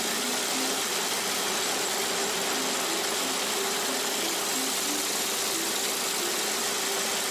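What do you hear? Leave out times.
Kubota combine harvester's engine running.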